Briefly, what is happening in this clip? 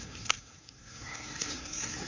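Crackling rattle and road hiss of a pedal-driven sikad (bicycle with sidecar) rolling along a street.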